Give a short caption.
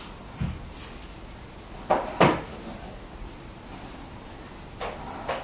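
A scattered series of short, sharp knocks and clicks, about half a dozen.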